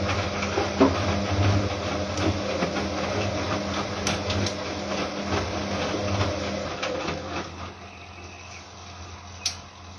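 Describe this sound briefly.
Siemens Siwamat Plus 573 front-loading washing machine tumbling a wash load: a steady motor hum with occasional knocks from the drum.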